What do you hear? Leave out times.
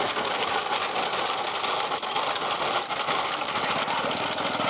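An engine running steadily, a dense noise with a fast rattle in it.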